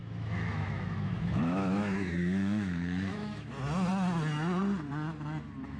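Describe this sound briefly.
Motocross dirt bike engines revving hard on a dirt track, the pitch climbing and dropping again and again with throttle and gear changes.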